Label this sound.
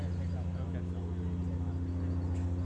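car engine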